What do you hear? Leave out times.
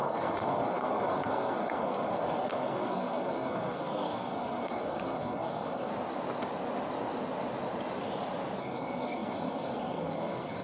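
Insects (crickets) calling.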